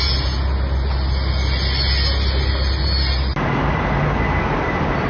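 Steady low rumble of a distant helicopter over outdoor background noise. A little over halfway through the sound changes abruptly to a lighter hiss with a faint steady high tone.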